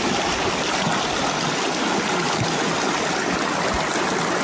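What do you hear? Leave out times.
Stream water rushing steadily, a continuous noise of running water.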